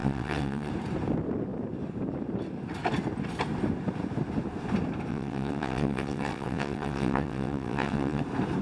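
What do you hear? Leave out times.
TU2 narrow-gauge diesel locomotive running with a train of flat wagons, its engine sounding under the steady clatter of wheels over the rail joints.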